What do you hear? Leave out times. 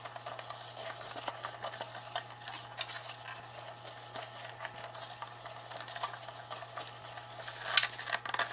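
Wet paper towel rubbing against the plastic of a Vitamix blender jug as it is wiped clean, with irregular little knocks and clatters as the jug is turned and handled, over a steady low hum.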